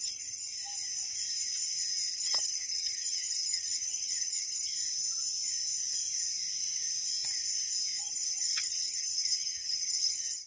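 Steady, high-pitched chorus of tropical forest insects with a fast pulsing texture, and a few faint clicks. The sound drops out briefly near the end.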